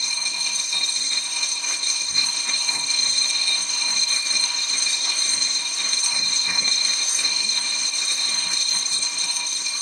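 Parliamentary quorum bell ringing continuously with a steady, high ring. It is rung to signal the opening of parliamentary proceedings.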